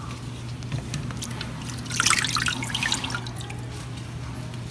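Rinse water trickling and dripping out of a stainless steel bowl of shredded carrot and radish as it is tipped to drain, the vegetables held back by a towel over a bamboo basket. A brief spatter of drips comes about two seconds in, over a steady low hum.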